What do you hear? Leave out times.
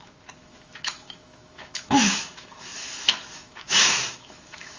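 Close-up mouth sounds of someone chewing sushi: soft wet clicks and smacks all through.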